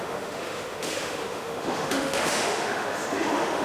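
Hall ambience with a steady crowd murmur, and two sharp smacks of boxing gloves a little after two seconds in.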